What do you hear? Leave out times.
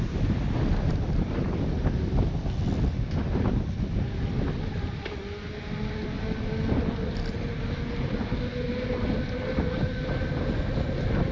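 Wind rushing over the microphone of a camera on a moving bicycle, with the rumble of tyres on asphalt.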